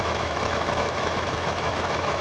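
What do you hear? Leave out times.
1996 Chevy K1500's 6.5-litre turbo diesel V8 pulling under load up a long steep grade through a straight exhaust: a steady low rumble mixed with wind and tyre noise on the outside-mounted mic.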